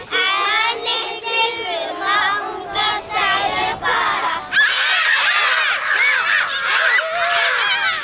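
A group of young children singing together in unison. From about four and a half seconds in, many children's voices call out at once, louder and overlapping.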